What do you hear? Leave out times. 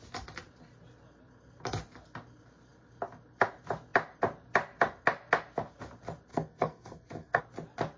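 Kitchen knife mincing garlic cloves on a wooden cutting board. A few separate knocks come first.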